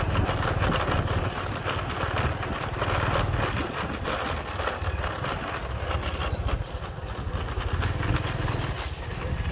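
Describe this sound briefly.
Small motorcycle engine running at low speed along a rough path. Its low hum swells and eases as the throttle changes, over a constant noisy hiss.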